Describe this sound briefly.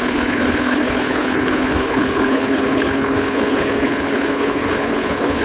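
Stage 2 Predator 212 single-cylinder engine in a small Chinese ATV running steadily at high revs, its pitch slowly climbing.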